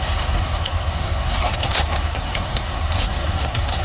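Scattered light clicks and taps of hands handling a hard drive in its metal mounting caddy, with one sharper click about two seconds in.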